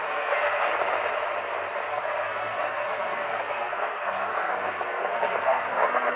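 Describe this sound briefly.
Old-time radio audio heard through heavy static.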